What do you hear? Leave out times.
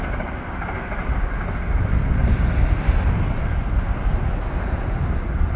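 Diesel railcar running on the line. A low rumble rises and fades through the first part.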